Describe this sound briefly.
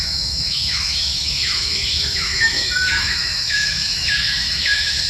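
Forest ambience: a steady high-pitched insect drone runs throughout.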